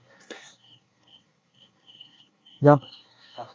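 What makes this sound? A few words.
cricket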